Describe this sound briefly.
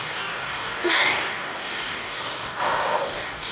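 Heavy panting after a run.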